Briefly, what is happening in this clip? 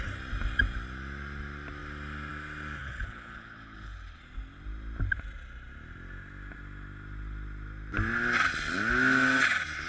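Snowmobile engine running under way, its pitch rising and falling as the throttle is worked.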